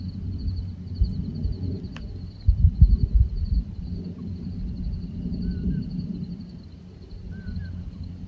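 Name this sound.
insects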